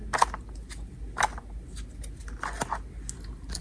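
Paper frog cutouts being handled and pressed onto a paper board: a handful of short, faint crackles and rustles, scattered unevenly.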